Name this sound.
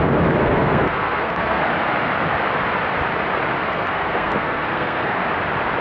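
building collapse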